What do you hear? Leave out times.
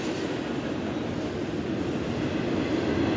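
Double-stack container well cars rolling past at close range: a steady rumble of steel wheels on rail, with scattered clicks and faint high wheel squeal.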